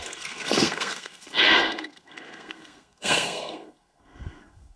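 A person breathing hard from the effort of cross-country skiing: four heavy, hissing breaths about a second apart, the last one fainter.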